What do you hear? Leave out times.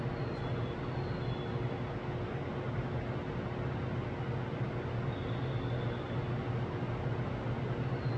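An eight-car N700-series Shinkansen running in to the platform: a steady rushing noise with a low hum beneath it.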